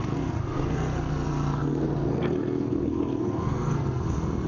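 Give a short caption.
Motorcycle engine running steadily while riding, with wind and road noise over it.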